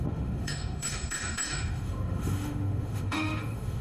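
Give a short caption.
Hammer striking a hand-held steel punch on a steering knuckle, beside the wheel bearing. The sharp metallic strikes ring high.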